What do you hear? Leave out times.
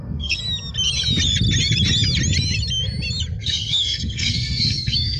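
A flock of gulls calling constantly, many high cries overlapping.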